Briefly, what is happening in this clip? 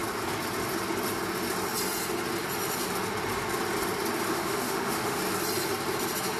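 Meat band saw running steadily, its blade cutting a lamb forequarter into chops.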